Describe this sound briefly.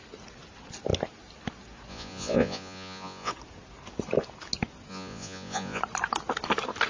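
Close-miked drinking of bubble milk tea: sipping through a wide straw and chewing tapioca pearls, a run of quick wet clicks and squishes.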